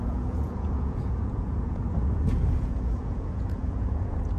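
Road and engine noise inside a pickup truck's cabin at highway speed: a steady low rumble that swells louder for a moment a little past two seconds in.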